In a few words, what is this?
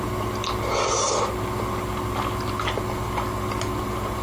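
eating noodles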